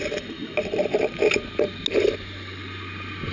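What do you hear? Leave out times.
Scuba diver's exhaled bubbles heard underwater.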